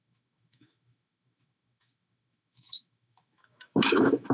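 Small decorative items being handled: a few faint clicks, a sharper click just before the three-second mark, then two louder knocks and rustles a little after four seconds as objects are set down and picked up from a table.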